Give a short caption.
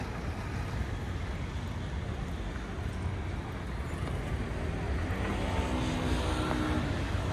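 Street traffic noise with the low rumble of nearby double-decker buses.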